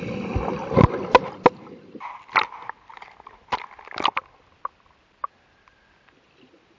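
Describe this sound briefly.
Floodwater sloshing and gurgling around a camera mounted low on a bicycle being ridden through the water.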